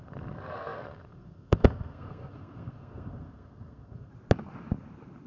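Aerial fireworks shells bursting: a sharp double bang about one and a half seconds in, another bang about two-thirds of the way through with a softer one just after, and a brief hiss about half a second in, over a low rumble.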